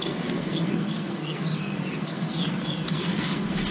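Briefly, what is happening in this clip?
Small birds chirping.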